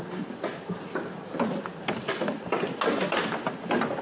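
Footsteps on a trail: irregular light knocks and scuffs, several a second at times.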